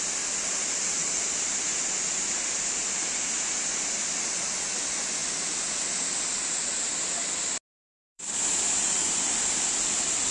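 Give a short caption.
Steady rush of a large waterfall: the Indravati River falling about 100 feet over a rock cliff.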